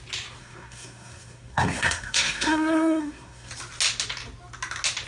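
A sharp thump and scattered light knocks as a metal-framed shelf unit is handled and set down, with a short hummed voice sound in the middle.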